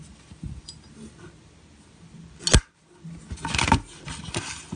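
Chrome Zippo windproof lighter being put back together by hand: a sharp metallic click about two and a half seconds in as the insert goes back into the case and the lid snaps shut, then scraping and a few softer clicks as the lighter is handled and set down in its box.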